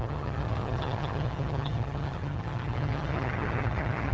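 Steady low rumble and wind rush on the microphone as a powered parachute cart rolls along a dirt airstrip.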